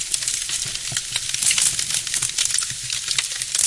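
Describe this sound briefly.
Wood fire crackling in a fireplace: logs burning with irregular pops and snaps over a low steady rumble.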